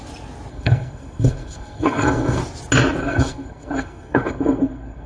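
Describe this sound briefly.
Small steel parts of a buck saw's tension adjuster (a threaded rod, the stamped adjuster and a wire clip) clinking and scraping as they are handled and set down on a wooden workbench.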